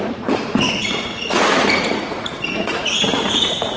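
Badminton rally in a hall: about four sharp cracks of rackets striking the shuttlecock, the loudest a smash near the end. Short high squeaks of court shoes on the floor come between the hits.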